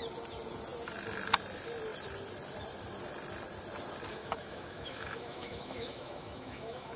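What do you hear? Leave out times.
Forest ambience.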